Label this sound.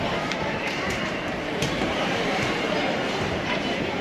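whistle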